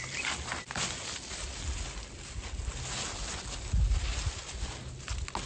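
Young stinging nettles being handled and picked by a gloved hand: faint rustling of leaves with a few sharp clicks, one at the start, one about half a second in and one near the end, and a low rumble around three and a half seconds in.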